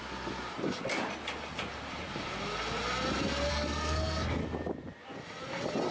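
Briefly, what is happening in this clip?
Digger derrick truck's Caterpillar 3126 diesel running to drive the Altec digger's hydraulics while the boom lifts the auger out of the hole. A hydraulic whine rises and falls in pitch several times as the controls are worked.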